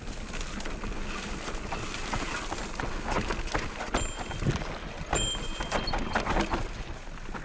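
Specialized Turbo Levo electric mountain bike descending a rough dirt trail: tyres running over dirt and rocks while the bike rattles and knocks irregularly. A thin high squeal comes and goes a few times.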